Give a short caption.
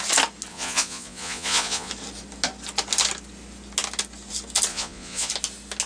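Silvery anti-static plastic bags being handled, crinkled and cut open with scissors, a dense run of irregular crackles and snips.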